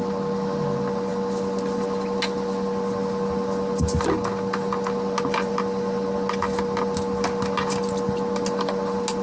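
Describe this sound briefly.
A steady electrical hum under scattered small knocks and clicks as a wooden paper-making frame, a metal spoon and a packet of wildflower seeds are handled on a towel-covered table.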